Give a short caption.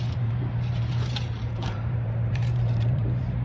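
Small tinder fire of jute twine and cedar shavings burning, with scattered, irregular sharp crackles and pops over a steady low background hum.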